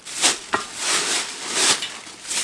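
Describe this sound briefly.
Straw broom sweeping dry fallen leaves across concrete steps.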